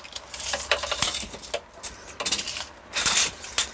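Retractable tape measure being pulled out and run along a shower floor, the tape rattling and clicking in several short bursts, loudest about a second in and again near the end.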